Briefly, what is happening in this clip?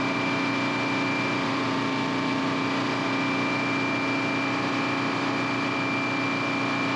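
The sawmill's diesel engine (the bus motor) running steadily at a constant speed, with a thin steady high whine over it.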